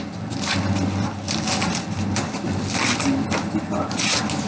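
Manila paper envelope being handled and opened: irregular paper rustles and crinkles, the sharpest crackle about three seconds in.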